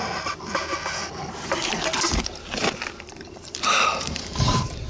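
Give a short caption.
Dog panting and snuffling in irregular bursts, with rustling and scraping close to the microphone.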